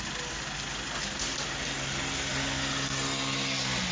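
A motor vehicle engine running, a steady hum that grows louder and shifts in pitch near the end.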